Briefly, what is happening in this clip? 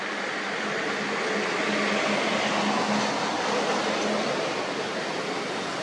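A vehicle passing on the road.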